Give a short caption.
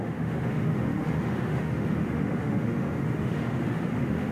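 Car ferry under way: its engine gives a loud, steady rumble mixed with rushing noise.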